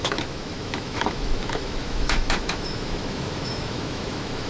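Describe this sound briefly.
Eggs clinking against a ceramic bowl and an egg tapped and cracked open.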